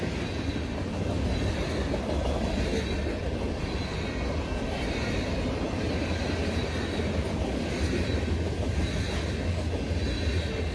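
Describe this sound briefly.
Freight train of tank cars and covered hoppers rolling steadily past close by, a loud, even running noise of wheels on rail.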